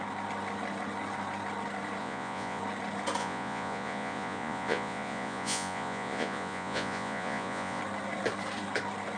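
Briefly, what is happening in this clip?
Electric stand mixer running steadily on low speed, its motor humming as the flat beater turns a bowl of dry bath bomb mix.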